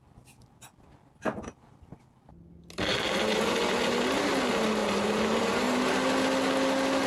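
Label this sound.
blender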